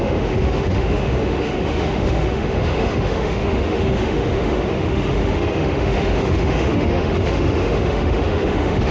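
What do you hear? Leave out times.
A moving A-train subway car running on the tracks, heard from inside the car.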